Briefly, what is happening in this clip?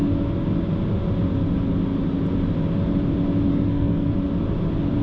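PistenBully 600 winch snow groomer running steadily under load as it pushes snow, heard from inside its cab. The engine and drivetrain make a dense drone with a constant hum.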